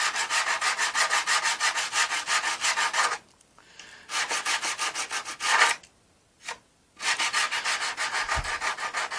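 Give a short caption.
Sandpaper on a small hand sanding block rubbed rapidly back and forth over a hardened filler wing fillet on a balsa model airplane, knocking down the high spots.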